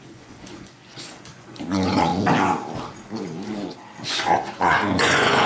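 Two young Tosa Inu dogs play-fighting, growling and grumbling at each other. The growls start about one and a half seconds in and grow louder and rougher near the end.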